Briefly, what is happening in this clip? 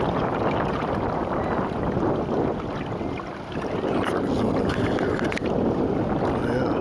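Wind blowing over the microphone on open, choppy water, with the wash of small waves.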